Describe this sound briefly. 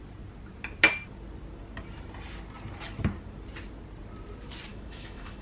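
Glass jar and ceramic dishes clinking as they are handled and set down on a kitchen counter.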